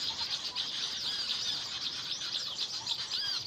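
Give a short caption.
Small birds chirping in a dense, continuous chorus of quick high chirps.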